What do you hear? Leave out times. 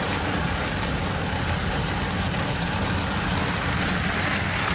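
Automatic car wash heard from inside the car: water spraying over the glass and a large rotating brush scrubbing along the side of the car, muffled by the cabin.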